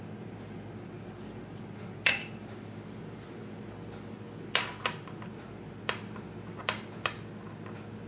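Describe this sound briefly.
Scattered sharp clinks and taps against a glass mixing bowl as dough ingredients are added and worked in, over a steady low hum.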